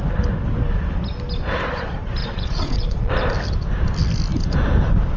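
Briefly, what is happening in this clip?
Spinning fishing reel clicking and ratcheting in several short bursts while line is worked against a hooked tarpon, over a low wind rumble.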